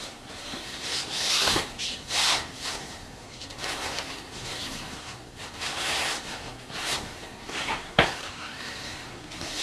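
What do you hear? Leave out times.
Green screen fabric rustling in irregular bursts as it is handled, spread and shaken out by hand, with a few sharp knocks in between.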